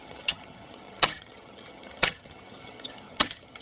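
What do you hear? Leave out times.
A handful of sharp, short clicks and knocks of hard plastic brackets and trim being pressed and handled into place, irregularly spaced.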